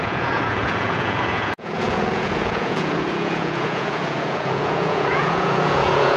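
Street ambience with motor traffic running steadily. The sound drops out for an instant about one and a half seconds in.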